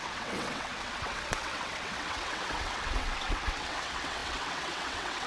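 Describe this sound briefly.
Water spilling over a small stepped concrete dam into a creek pool.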